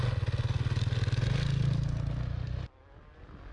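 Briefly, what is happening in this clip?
Enduro motorcycle engines running as riders pass on the course.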